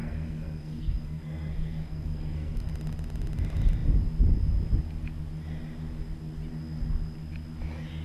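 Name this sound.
rumble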